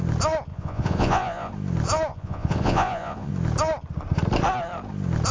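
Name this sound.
motorcycle engine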